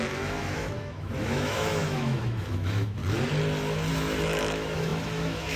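Monster truck engine revving hard. Its note dips and climbs again about three seconds in, then holds steady.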